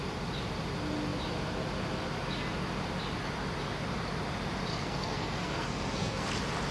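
Steady low rumble of a DRC Sprinter diesel railcar approaching slowly, mixed with the engines of motorcycles and a pickup crossing the tracks in front of it.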